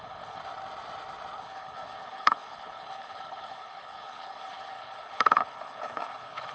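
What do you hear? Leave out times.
Wind rushing over an action camera on a selfie stick in paraglider flight, a steady hiss.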